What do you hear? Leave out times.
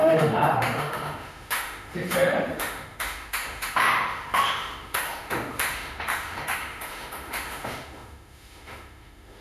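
Table tennis rally.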